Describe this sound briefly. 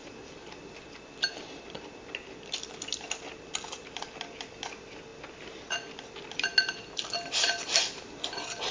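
Chopsticks clicking and scraping against a ceramic rice bowl while eating, the clinks ringing briefly.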